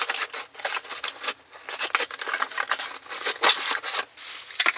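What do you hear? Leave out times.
Cardboard medicine box being opened and its packaging handled.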